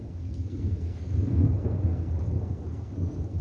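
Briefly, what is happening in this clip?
Thunderstorm: rain with a deep, continuous rumble of thunder that swells and eases several times.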